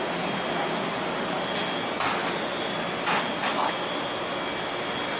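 Steady rushing air noise from commercial kitchen ventilation and refrigeration equipment, with a faint high whine. Sharp knocks come about two seconds in and twice more a second later.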